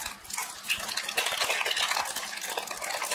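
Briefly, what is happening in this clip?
Paper-and-plastic pouch of a glue syringe crinkling and rustling as it is handled and opened.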